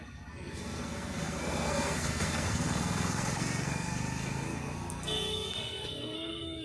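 A motor vehicle engine passing close by, swelling to its loudest about two and a half seconds in and then fading. From about four and a half seconds in, a steady high tone sounds together with a lower wavering tone.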